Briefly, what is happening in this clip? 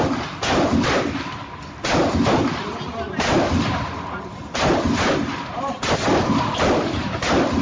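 Gunshots on a covered shooting range.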